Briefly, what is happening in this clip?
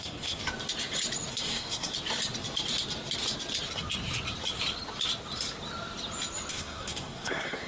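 Hens clucking and small birds chirping now and then, over a scatter of short sharp clicks and scrapes.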